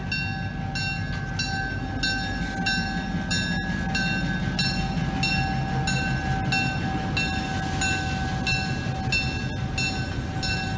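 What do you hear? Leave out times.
Freight cars rolling slowly past on the rails.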